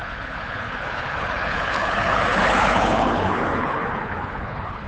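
A vehicle passing close by: a rushing noise that swells to a peak about three seconds in and then fades, over a steady low rumble.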